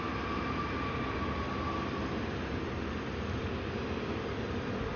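Steady rumble of a Boeing 777-300ER airliner, with a faint thin whine over it for about the first two seconds.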